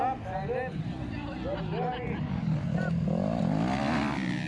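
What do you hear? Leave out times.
Motocross dirt bike engines revving hard, their pitch rising and falling over and over as the bikes race the track and take the jumps, with several engines overlapping.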